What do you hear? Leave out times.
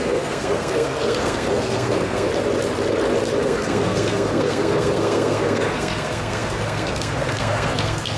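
Steady rain falling on a flooded street, a dense patter of drops on standing water and pavement.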